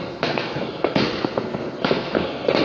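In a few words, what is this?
fireworks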